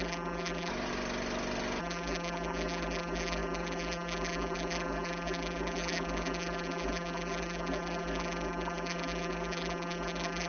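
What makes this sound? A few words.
hum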